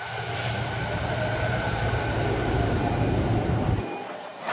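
Train noise heard inside a JR East E231-500 commuter car standing at a platform, as its sliding doors close and a train moves on the adjacent track. There is a steady low hum with a few thin steady tones, the hum drops out about four seconds in, and a short sharp sound comes near the end.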